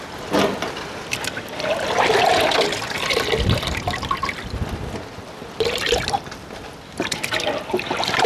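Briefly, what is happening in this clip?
Hands sloshing in a steel pot of water and lifting out handfuls of washed, boiled clam meat, water trickling back into the pot. It comes in a few uneven splashes and dribbles, one with each handful.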